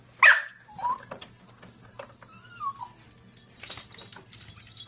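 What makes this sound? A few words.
dog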